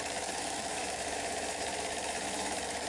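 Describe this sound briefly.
JUKI industrial sewing machine, a clamp-frame type, sewing heavy nylon belt webbing at steady high speed, with a fast, even run of stitches.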